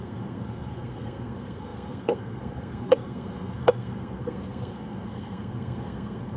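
Steady outdoor background hum, broken near the middle by three sharp knocks evenly spaced just under a second apart, then a fainter fourth.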